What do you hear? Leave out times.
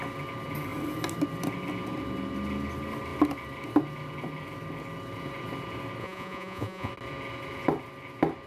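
Steady machine hum with several held tones.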